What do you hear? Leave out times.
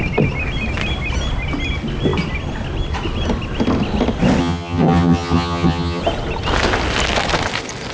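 Birds calling outdoors.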